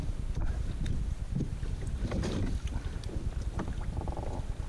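Wind rumbling on the microphone aboard a plastic kayak, with a few light knocks and bumps of gear against the hull.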